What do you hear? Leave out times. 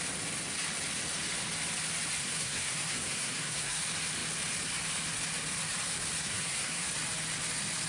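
John Deere S660 combine running under load while cutting soybeans with a draper head: a steady mix of engine and threshing machinery noise.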